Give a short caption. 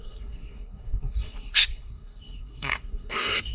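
Wild birds calling.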